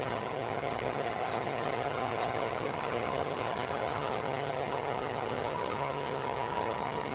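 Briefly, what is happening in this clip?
Cab noise of an M35A2 2½-ton cargo truck driving on the road, heard from inside the cab: its turbocharged multifuel diesel engine and drivetrain run steadily.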